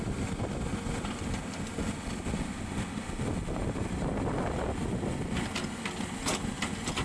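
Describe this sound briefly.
A 2004 IHI 45NX mini-excavator's diesel engine running steadily as the boom lowers and the bucket curls toward the ground.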